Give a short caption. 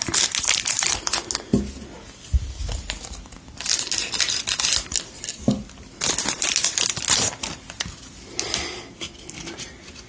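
Hockey card pack wrapper crinkling and tearing in three bursts.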